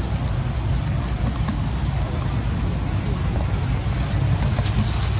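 Insects give a steady, high-pitched, unbroken drone over a constant low rumble, with a few faint rustles in the leaves near the end.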